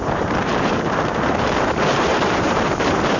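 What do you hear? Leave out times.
Wind buffeting the microphone from the side of a moving train hauled by Great Northern Railway V class 4-4-0 compound steam locomotive No. 85 Merlin, over the train's steady running noise.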